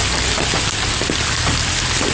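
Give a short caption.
Steady rain falling, with many separate drops ticking sharply close by.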